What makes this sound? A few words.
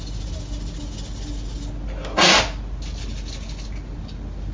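blowing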